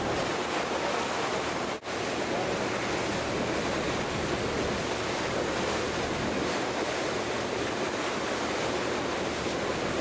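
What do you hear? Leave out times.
Steady rush of wind and water noise heard from a moving boat, with wind buffeting the microphone.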